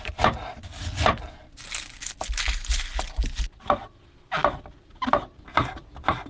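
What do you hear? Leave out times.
Chef's knife chopping carrots on a wooden cutting board.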